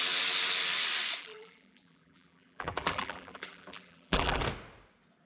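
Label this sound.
power drill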